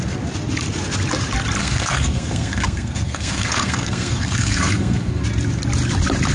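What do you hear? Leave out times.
Sand-cement block crumbling in the hands, with sand and grit dropping into a basin of water in several short crackly spills.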